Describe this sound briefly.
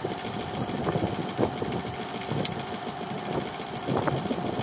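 Boat's outboard motor idling steadily, with occasional light knocks.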